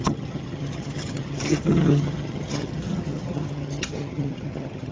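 Plastic wrap crinkling as it is pulled off the necks of 5-gallon water bottles, a few sharp crackles over a low steady background noise, with a brief muffled low sound about one and a half seconds in.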